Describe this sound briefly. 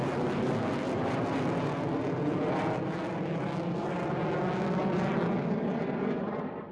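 Mitsubishi F-15J fighter's twin turbofan jet engines running loud during display manoeuvres, the pitch sweeping as the jet passes.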